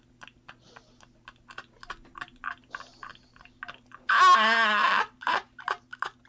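A man laughing in short, breathy puffs that come quicker and louder, breaking into one loud, high-pitched laugh about four seconds in, then more puffs.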